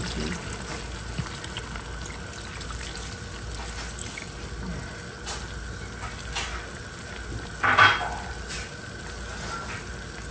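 Pork-and-liver igado stew simmering in a wide pan on a gas burner: a faint, steady sizzle with a few small pops. There is one louder, brief sputter about seven and a half seconds in.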